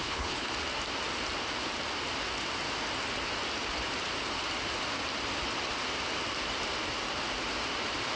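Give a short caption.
Heavy rain pouring down, a steady, even hiss.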